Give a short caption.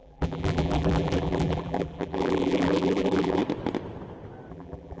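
Aerial fireworks shells bursting at close range.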